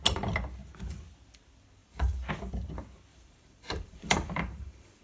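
Metal tools of a Victorinox Swiss Army pocket knife being worked open and snapped shut by hand: three bursts of sharp metallic clicks and rattles with dull knocks from handling.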